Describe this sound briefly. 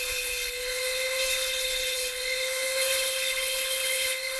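Handheld rotary tool with a grinding stone bit running at a steady high whine, its stone grinding against the shiny tops of 18650 lithium-ion cells in several short passes, with a hiss each time it touches. The cell tops are being roughened so that solder will stick to them.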